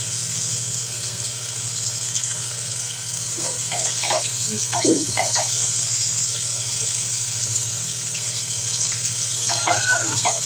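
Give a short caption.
Battered chicken deep-frying in oil in a wok, a steady sizzle.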